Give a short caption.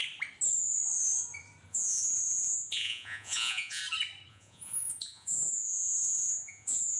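A flock of cucak keling (Asian glossy starlings) calling.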